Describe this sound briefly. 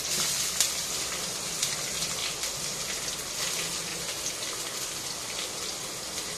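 Curry leaves and chopped onion frying in hot oil in an aluminium kadhai: a steady sizzle with scattered small crackles and pops, slowly getting quieter.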